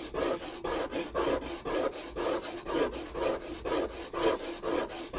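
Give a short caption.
Steel chisel bevel being honed on a DMT DuoSharp diamond whetstone kept wet.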